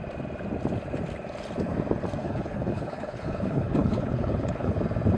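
A boat's motor running steadily with a fast, even chugging, under an uneven low rumble.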